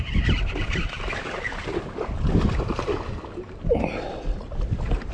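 Strong wind buffeting the microphone in an irregular low rumble, with choppy waves sloshing against the hull of a bass boat.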